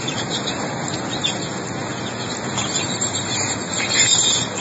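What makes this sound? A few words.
goldfinch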